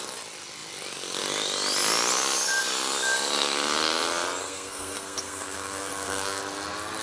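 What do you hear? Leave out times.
Nitro RC motorbike's OS 20 model aero engine revving, its pitch rising and falling as it laps. It grows louder and fainter several times as the bike passes.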